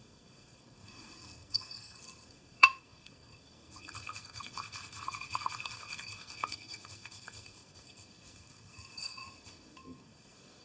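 Bamboo tea whisk (chasen) swished briskly through hot water in a green Oribe-ware tea bowl: a quick, even run of strokes at roughly eight a second that fades out after about three seconds. It follows a single sharp clink on the ceramic bowl about three seconds in. The whisk is being rinsed and the bowl warmed before the tea is made.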